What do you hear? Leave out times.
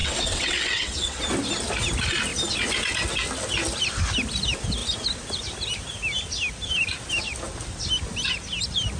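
A brood of newly hatched ducklings peeping.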